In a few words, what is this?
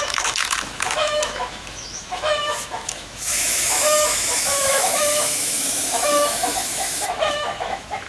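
spray paint can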